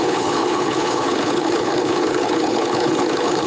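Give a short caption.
Benchtop drill press running steadily, spinning a purpleheart screwdriver handle while a paper towel is held against it to rub on a CA-glue finish.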